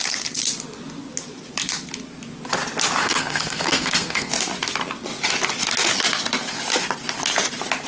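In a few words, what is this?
paper wrapping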